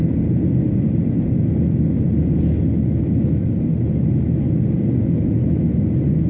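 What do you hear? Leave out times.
Airliner cabin noise in flight, heard from a window seat: jet engines and airflow making a loud, steady low rumble.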